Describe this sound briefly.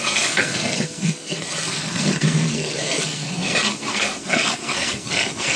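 A long-handled ladle stirring and scraping onion-and-chilli masala as it sizzles and fries in oil in a large aluminium cooking pot.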